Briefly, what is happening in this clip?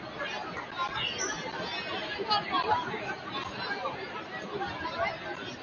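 Indistinct chatter of spectators talking in the stands of a gymnasium, with many voices overlapping and no single voice standing out.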